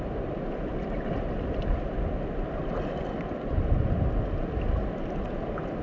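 Flowing river water rushing steadily, with a few faint small knocks.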